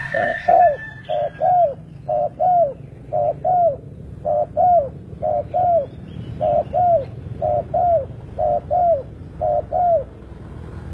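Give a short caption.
Spotted dove (tekukur) cooing.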